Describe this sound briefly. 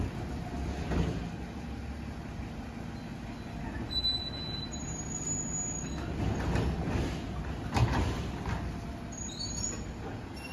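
Mack LR garbage truck with a Labrie Automizer body running as it drives slowly up and pulls in.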